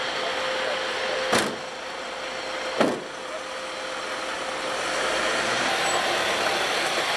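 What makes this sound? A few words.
van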